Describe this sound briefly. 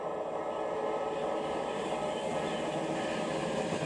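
DB class 725 diesel maintenance railcar approaching and passing close by. Its engine and wheels on the rails grow steadily louder, peaking as it goes past with some clatter from the wheels.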